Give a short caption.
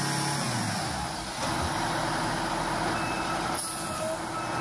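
Heavy military tractor truck's diesel engine labouring in mud, revving up and falling back several times.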